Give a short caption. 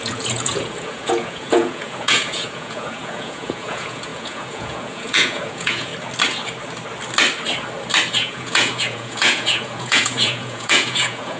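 Kitchen knife cutting vegetables on a chopping board: a few scattered strokes.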